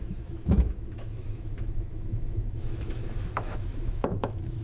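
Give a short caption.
Wooden pressed-sushi (oshizushi) mold knocking against the wooden counter several times as it is taken apart around a block of pressed mackerel sushi, over a steady low hum.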